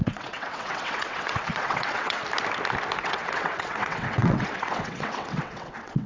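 Audience applauding: many hands clapping, building over the first second, holding steady, and dying away near the end.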